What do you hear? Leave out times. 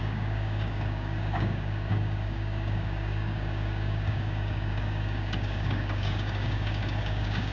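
Engine of a tracked loader running steadily while its smooth steel bucket scrapes and knocks through asphalt millings.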